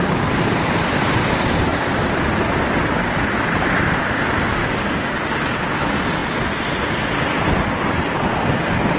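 Steady road noise of a vehicle driving along a rain-wet street, its tyres hissing on the wet pavement.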